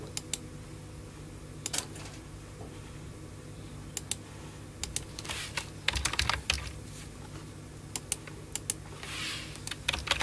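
Computer keyboard typing and mouse clicks: a few single clicks spaced out over the first half, then bursts of rapid keystrokes about five and a half seconds in and again near the end. A faint low steady hum runs underneath.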